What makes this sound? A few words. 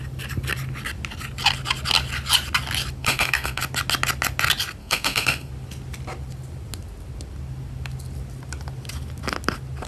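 eyeshadow scraping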